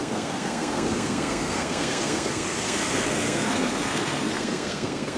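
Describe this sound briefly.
Steady rushing noise of skiing.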